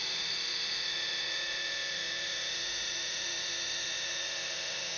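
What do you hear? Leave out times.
Abrasive cut-off disc in a robotic fettling machine, running and cutting femoral castings from their casting tree: a loud, steady whine made of several held tones.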